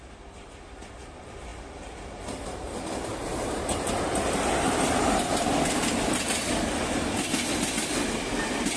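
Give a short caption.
Fast passenger train passing through a station without stopping.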